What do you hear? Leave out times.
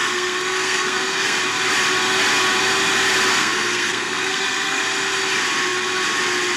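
Vacuum cleaner running steadily: a constant motor whine whose pitch wavers slightly, over a steady hiss of rushing air.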